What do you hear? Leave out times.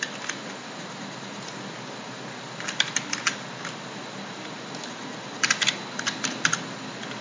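Keystrokes on a computer keyboard, typed in five short bursts as numbers are entered, over a faint steady hiss.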